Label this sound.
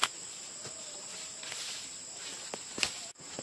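insects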